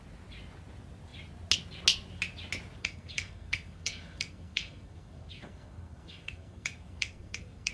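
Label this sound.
bulbul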